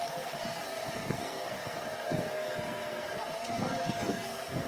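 Wood lathe running steadily with a turned wooden workpiece spinning on it: a constant whine over an uneven low rumble.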